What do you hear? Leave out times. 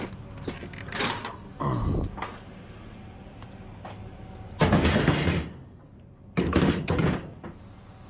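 Scrap car parts and sheet-metal panels being picked through and tossed aside: repeated metal clanks and clatter. There are several louder crashing stretches.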